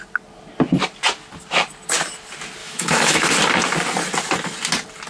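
Light knocks from handling a plastic seedling cell tray, then a couple of seconds of gritty rustling and scraping as potting compost is scooped out of a ceramic bowl.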